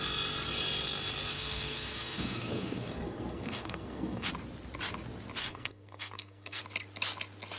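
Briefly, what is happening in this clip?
Hand abrasive work on the knife: fast, even back-and-forth rubbing strokes of sandpaper or a file.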